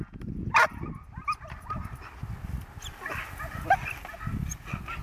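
Belgian Malinois puppy barking sharply twice, right at the start and under a second in, then quieter whines and yips as it grips and tugs a bite rag.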